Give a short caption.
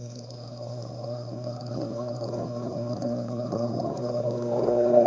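Reef aquarium sump equipment running.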